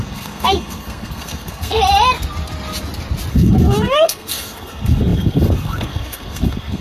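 An animal's high calls: a quavering bleat-like call about one and a half seconds in and a rising one about three and a half seconds in. Low rumbling noise comes and goes around them.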